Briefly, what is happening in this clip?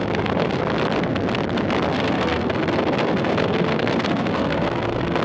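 Loud, steady wind rushing over the microphone of a camera on a bicycle moving at about 43 km/h.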